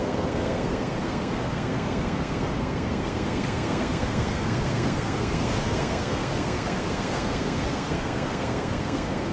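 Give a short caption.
Storm at sea: heavy, large waves and high wind together, a steady dense rushing noise that swells slightly now and then.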